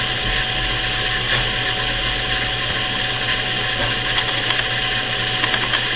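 Steady hiss with a low electrical hum, the background noise of the recording, with a few faint clicks near the end.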